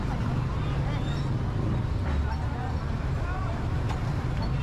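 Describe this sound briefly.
Busy street traffic: vehicle engines running with a steady low rumble as vehicles pass, a short horn toot, and people talking indistinctly nearby.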